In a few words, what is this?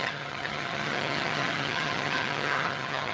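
dish conveyor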